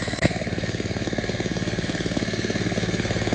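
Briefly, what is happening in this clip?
Small engine-driven water pump running steadily, pumping the pond dry.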